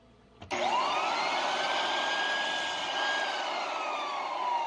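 Clarke American Sanders Super 7 floor edger starting up about a second in: its motor whine rises quickly and holds over the noise of the sanding disc cutting into the hardwood floor. From about halfway the whine falls steadily as the motor winds down. This is a brief test cut to check the pad's adjustment.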